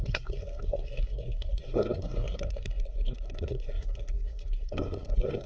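Underwater ambience: water bubbling and gurgling, with many scattered faint clicks over a steady low hum.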